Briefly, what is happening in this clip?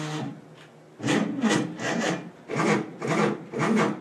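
ShopBot CNC router's stepper motors whining as the gantry and cutter are jogged with the arrow keys.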